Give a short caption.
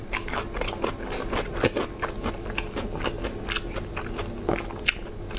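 Close-miked chewing and biting of red-braised pork belly: a steady run of wet mouth clicks and smacks at an irregular pace. A steady low hum runs underneath.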